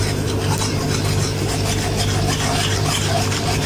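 A whisk stirring cocoa powder into milk in a metal pot: faint, rhythmic swishing and rubbing, about two or three strokes a second.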